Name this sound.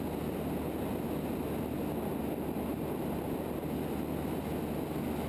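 light aircraft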